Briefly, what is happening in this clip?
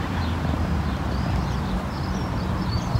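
Outdoor ambience: low wind rumble on the microphone.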